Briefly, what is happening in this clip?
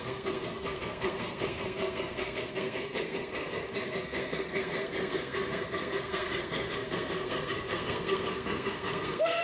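Narrow-gauge forest-railway steam locomotive working toward the listener, its rapid exhaust chuffs slowly growing louder.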